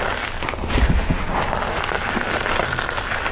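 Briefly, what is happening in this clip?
Hands squeezing and crumbling dry reformed gym chalk: a continuous crunchy crackle of small lumps breaking and powder falling back onto the heap.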